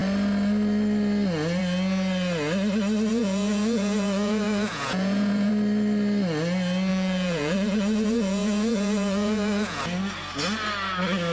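Yamaha YZ125 two-stroke dirt bike engine with a Pro Circuit exhaust, revving high and held at a steady high pitch in stretches, with repeated quick drops and climbs in pitch as the throttle is chopped and opened again.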